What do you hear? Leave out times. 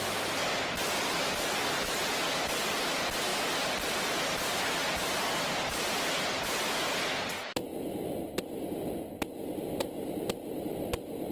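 Repeated rifle fire from an AK-style rifle, bullets striking an armored SUV's bullet-resistant windshield.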